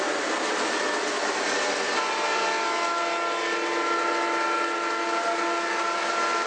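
Model freight train rolling past on three-rail track, a steady clatter of wheels and cars. From about two seconds in, the model diesel locomotive's sound system sounds a long, steady multi-note air horn chord.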